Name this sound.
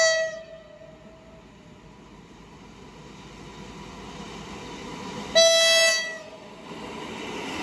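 train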